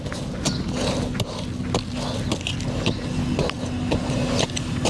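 A small hand tool striking and digging into garden soil while lemongrass clumps are planted, giving short sharp knocks about twice a second. A faint steady hum runs underneath.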